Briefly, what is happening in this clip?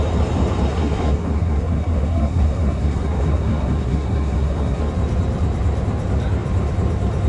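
Pakistan Railways HGMU-30 diesel locomotive idling close by: a steady low engine rumble with a hum.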